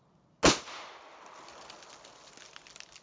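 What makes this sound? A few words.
pistol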